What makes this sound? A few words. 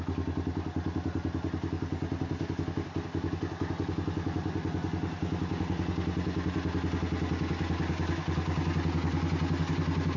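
motorcycle engine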